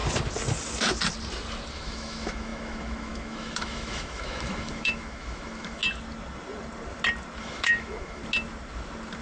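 A soft knock about half a second in, then a string of light, sharp clinks, seven in all at uneven intervals, each with a short ringing note, over a faint steady hum.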